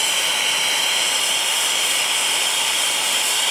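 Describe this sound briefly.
TurboTorch air-acetylene torch with an 8 tip burning, a steady hissing rush of flame as it heats a copper pipe joint for brazing.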